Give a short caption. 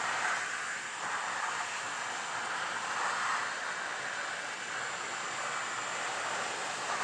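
Shop vacuum running, its hose nozzle sucking up dirt and debris from a greasy belly pan.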